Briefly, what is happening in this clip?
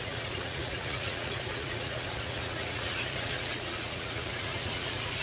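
Mahindra 265 DI tractor's three-cylinder diesel engine running steadily close up, with an even rapid beat and a broad hiss on top, as it drives a groundnut thresher.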